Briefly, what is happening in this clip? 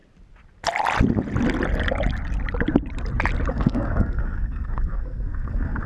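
Water gurgling and sloshing around a GoPro camera held underwater.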